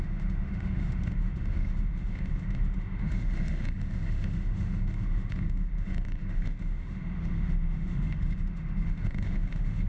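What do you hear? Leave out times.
BMW R1200GS motorcycle's boxer-twin engine running at a steady pace on the road, mixed with heavy wind rumble on the microphone.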